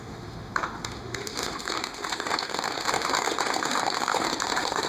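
A group of soldiers in formation applauding. The clapping starts about a second in and thickens into steady applause.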